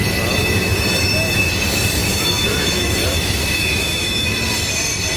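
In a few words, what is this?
train wheels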